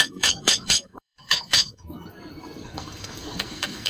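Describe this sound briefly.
Hammer knocking on a wooden table frame's joints.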